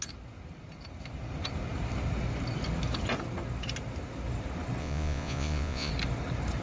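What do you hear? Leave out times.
A steady low engine rumble in the background, with light metallic clinks of steel tools as an injector puller is fitted over a diesel injector.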